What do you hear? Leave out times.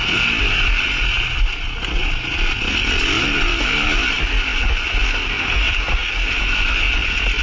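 Motocross bike engine revving hard and climbing through the gears, the revs rising and dropping again several times as the rider shifts and rolls off, heard from a GoPro mounted on the bike with wind noise on the microphone.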